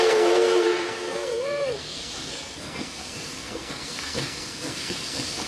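Steam locomotive whistle blowing: a loud, steady two-note blast of about a second, then its pitch wavers up and down twice before it stops. A steady hiss of escaping steam carries on from the moving locomotives after it.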